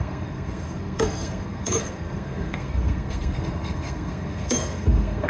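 Metal offset spatula spreading cream on a crepe cake, with about four sharp clinks as the blade knocks against the cake turntable, the loudest about four and a half seconds in, followed by a soft low thump.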